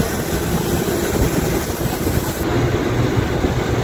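Steady rumble of a moving APST state-transport bus heard from inside the passenger cabin, engine and road noise together. About two-thirds of the way in, the highest hiss drops away suddenly.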